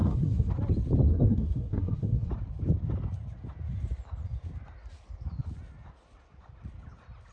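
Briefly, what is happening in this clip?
Horse cantering on grass.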